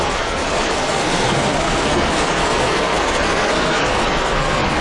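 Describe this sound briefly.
Ocean surf breaking and washing up a beach.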